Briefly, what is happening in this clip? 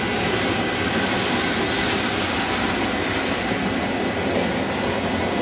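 Freight cars of a long mixed freight train rolling past at speed: a steady, loud rumble of steel wheels on rail.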